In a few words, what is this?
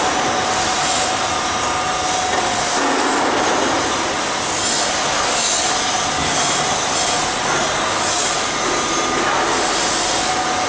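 drone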